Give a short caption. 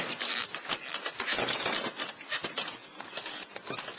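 Skateboard on a plywood backyard mini ramp: wheels rattling on the wood, with a busy run of irregular clacks and knocks from the board.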